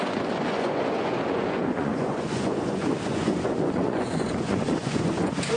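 Steady wind buffeting the microphone aboard a sailboat under sail in strong wind, with the rush of the sea beneath it.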